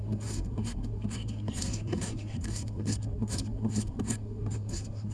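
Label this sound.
knife scraping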